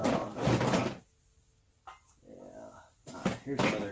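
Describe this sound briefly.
Metal pressure-washer fittings and unloader parts clattering as they are handled and tossed aside, in irregular bursts.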